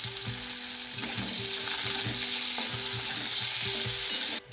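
Sliced onions sizzling as they fry in hot oil in a metal kadai, with a spatula stirring and scraping them around the pan. The sizzle cuts off abruptly near the end.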